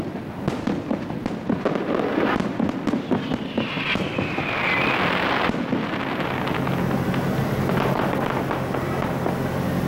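Aerial firework shells bursting: a rapid run of sharp bangs and pops, then a hiss that builds for about two seconds and ends in a loud bang about five and a half seconds in, followed by fainter scattered pops.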